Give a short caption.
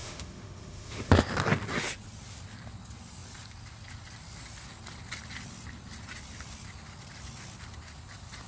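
Corn husk leaves rustling and tearing as an ear of corn is stripped by hand and shaken. It comes in a few short bursts.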